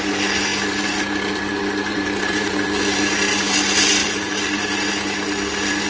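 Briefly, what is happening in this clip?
A few light knocks.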